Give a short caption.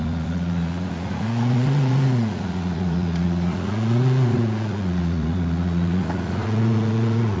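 Jeep Grand Cherokee engine working under load as the SUV is driven through deep mud.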